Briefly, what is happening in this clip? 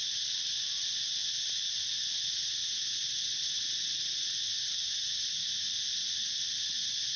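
Loud, steady chorus of insects droning in several high bands.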